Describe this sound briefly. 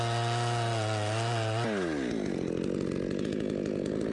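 Chainsaw running at full speed.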